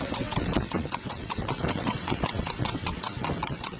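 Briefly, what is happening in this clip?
Hooves of a horse pulling a light racing cart at speed on a paved road, a fast, steady clip-clop, with motorcycle engines running alongside.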